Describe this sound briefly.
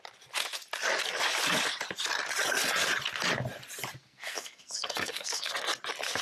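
Cardboard box and plastic bag being handled and opened: irregular bursts of rustling, crinkling and tearing, with a few short pauses.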